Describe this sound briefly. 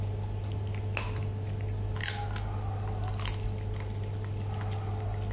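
A puppy chewing a raw chicken wing, with wet mouth sounds and scattered sharp clicks of teeth on bone, over a steady low hum.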